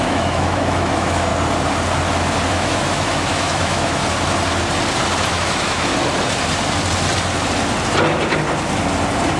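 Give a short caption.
Diesel demolition excavators running under load as they tear apart a concrete building, with a steady rush of crumbling and falling rubble.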